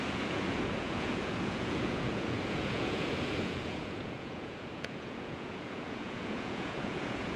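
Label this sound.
ocean waves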